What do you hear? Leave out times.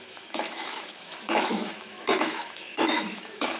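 A spoon stirring thick palak paneer gravy in a steel pot: about eight steady strokes, each scraping and knocking against the side of the pot.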